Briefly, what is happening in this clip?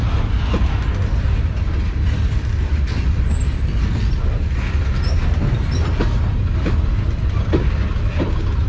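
Norfolk Southern freight train's cars rolling past, slowing: a steady low rumble with scattered clicks and knocks of wheels over the rail joints.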